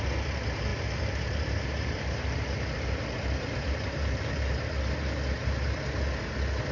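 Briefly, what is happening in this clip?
Heavy trucks rolling by with a steady low engine rumble, their horns sounding several times.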